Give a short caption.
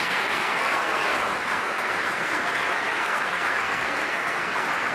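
A large audience applauding.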